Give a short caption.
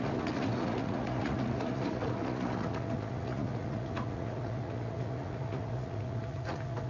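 O gauge model train running: the locomotive's small electric motor whirring over a steady hum, with the wheels of the locomotive and goods wagons clicking over rail joints and points.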